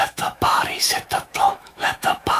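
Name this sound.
voice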